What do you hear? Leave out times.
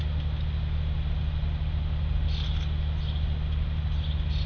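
Steady low hum with a few scattered sharp claps.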